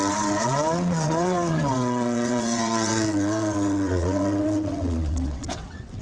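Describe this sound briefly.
Maruti Gypsy's engine revving hard under load on a dirt climb, its pitch rising and falling with the throttle.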